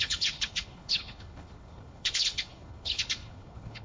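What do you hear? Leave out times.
Flock of Eurasian tree sparrows chirping.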